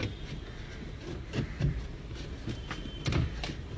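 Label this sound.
dashboard panel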